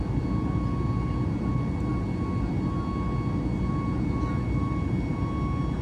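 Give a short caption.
Steady cabin noise inside a Boeing 737-8 MAX airliner: a low rumble of airflow and its CFM LEAP-1B jet engines, with steady whining tones above it, one faintly pulsing.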